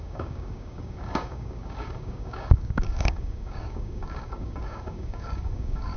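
Small metal clicks and knocks from a bolt and washers being fitted and tightened through the end of a wooden 2x4 roller frame. There is a sharp knock about two and a half seconds in, then light clicks a few a second as a wrench turns the bolt.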